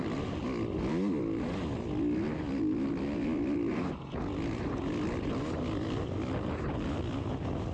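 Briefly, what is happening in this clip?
KTM dirt bike engine under way at race pace, its pitch rising and falling repeatedly as the throttle is worked, heard from the rider's helmet.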